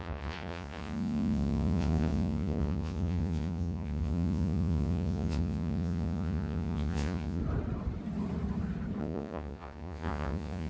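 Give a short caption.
Jeep engine running at a steady pace while driving, heard from the open-topped cab, with wind buffeting the microphone.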